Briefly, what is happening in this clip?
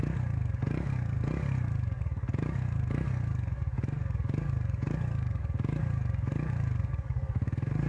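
Underbone motorcycle's small single-cylinder four-stroke engine running through an Organ Sport chicken-pipe aftermarket exhaust.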